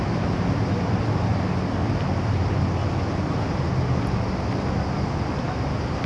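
Steady low rumble of distant road traffic, an even background hum with no distinct events.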